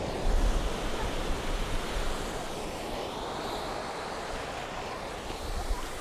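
Ocean surf washing onto a sandy beach, a steady rushing noise, with wind buffeting the microphone in low gusts about half a second in and again near the end.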